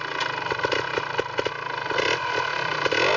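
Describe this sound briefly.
Two-stroke trials motorcycle engine running at low revs as the rider climbs over rock.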